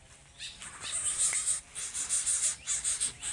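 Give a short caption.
Wet greater coucal flapping and shaking its feathers on its perch.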